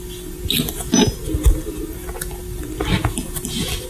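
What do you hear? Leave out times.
Fingers handling a wire-wrapped bezel around a glass stone: faint, scattered clicks and rustles of the metal wire loops being pressed over the stone.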